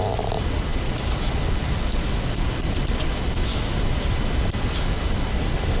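A handful of faint, sharp computer-mouse clicks at uneven intervals, over a steady low hum.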